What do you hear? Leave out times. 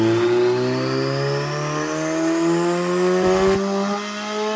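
Turbocharged Honda B16A3 1.6-litre VTEC four-cylinder making full-throttle pulls on a chassis dyno with only a 3-inch up pipe for exhaust.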